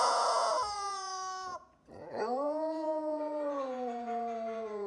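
Dog howling: a short howl with a rough start, then after a brief pause a long howl that rises and then slowly sinks in pitch.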